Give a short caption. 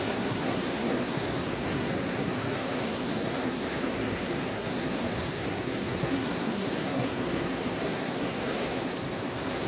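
Fast, shallow stream rushing steadily through riffles.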